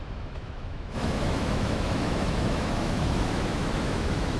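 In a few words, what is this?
torrent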